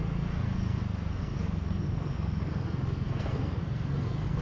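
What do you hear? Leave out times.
Motorcycle engine running at low speed in traffic, with a steady low rumble of wind on the microphone.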